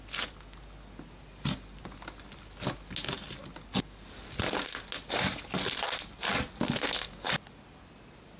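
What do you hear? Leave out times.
Hands stretching and squeezing slime mixed with small clay toppings, giving crackling, tearing and popping sounds.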